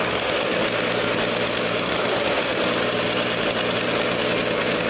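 A 1992 McCulloch Mac Cat chainsaw's two-stroke engine running steadily at an even speed, just after it was pull-started from cold. It has caught and keeps running, the sign that the ignition coil fault is cured.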